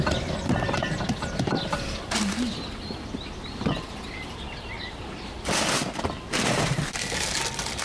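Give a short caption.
Sharp, scattered knocks of a metal dough scraper on a wooden board as a mass of dough is cut, over faint bird chirps.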